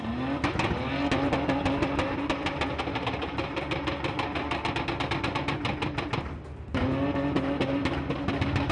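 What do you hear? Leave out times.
SUV engine held at high revs while the vehicle is drifted in circles, its pitch swooping up and down several times as the throttle is worked, with tyres squealing and scrubbing underneath.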